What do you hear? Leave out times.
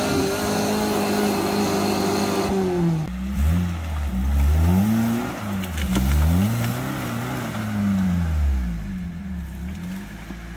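Suzuki Samurai engine working hard under load as the jeep climbs a muddy bank, held at high revs with two brief dips.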